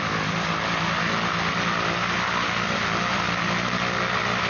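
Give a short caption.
Single-engine Cessna light aircraft taxiing, its piston engine and propeller running steadily at low power.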